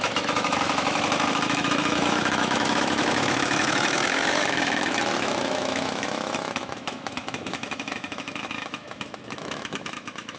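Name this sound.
motorcycle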